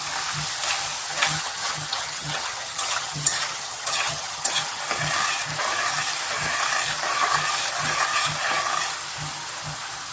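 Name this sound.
deep frying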